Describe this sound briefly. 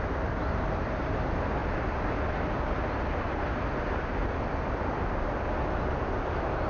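Jet airliner engine noise.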